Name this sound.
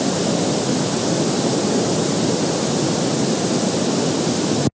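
static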